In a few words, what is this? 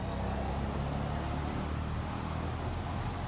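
engine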